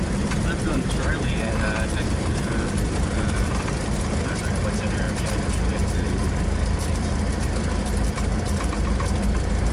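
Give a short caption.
Cessna 172's piston engine and propeller at low power, a steady drone heard inside the cabin while the plane slows and taxis off the runway. Faint voices come through briefly a few times.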